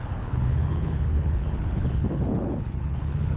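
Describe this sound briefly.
City street traffic.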